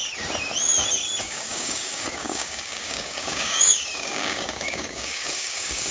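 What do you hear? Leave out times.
Inflatable vinyl bunny toys squeaking as they are squeezed and rubbed while being deflated: clusters of high-pitched squeaks that slide up and down.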